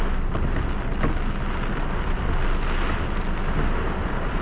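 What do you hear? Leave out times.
Torrential rain and strong gusting wind lashing a car, heard from inside the cabin.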